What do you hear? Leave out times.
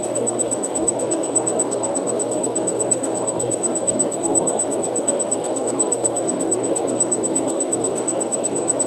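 Steady background hiss and hum with a faint high-pitched whine: room tone with no distinct sound.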